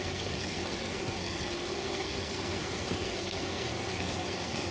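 Small woodland stream running steadily, with a few faint clicks and knocks.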